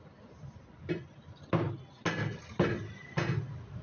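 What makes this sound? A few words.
tyre bead breaking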